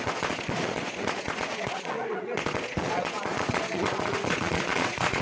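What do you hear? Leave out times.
Firecrackers and fireworks going off in a dense, continuous run of rapid crackling bangs.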